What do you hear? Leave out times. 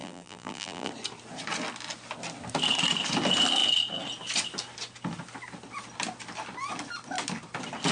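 Cavachon and Shichon puppies playing and wrestling: paws scratching and scuffling on a plastic pool and dog bed, with a few faint whimpers. Several louder stretches of rustling come and go.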